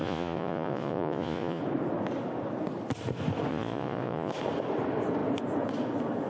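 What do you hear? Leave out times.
Aerial fireworks going off: a dense, continuous crackle from the bursting shells.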